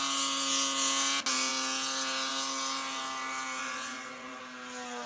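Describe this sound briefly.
Ford Barra straight-six in a Falcon ute doing a burnout. The engine is held at high revs with its pitch sagging and climbing back a few times, over the steady screech of the spinning rear tyres.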